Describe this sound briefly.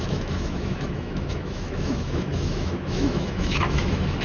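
Origami paper being folded and creased by hand: faint rustling and rubbing of the paper sheet.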